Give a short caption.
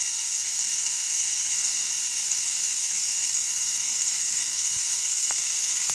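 Motorised Lego Technic 42009 Mobile Crane: its electric motor and plastic gear train whine at a high pitch.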